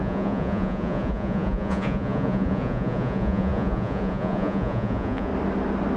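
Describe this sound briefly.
Inside a moving TTC Flexity Outlook low-floor streetcar: steady running hum of the car's drive and wheels on the rails, with a low rumble.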